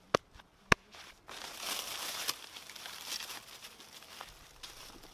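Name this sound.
dry leaves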